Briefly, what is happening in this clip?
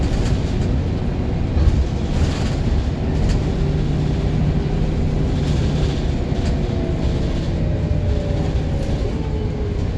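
Engine of Transdev Keighley single-deck bus 1808 heard from inside the passenger saloon while under way.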